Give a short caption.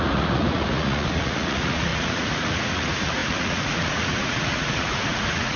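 Steady rushing of a waterfall and cascading mountain stream, its tone shifting several times where the shots change.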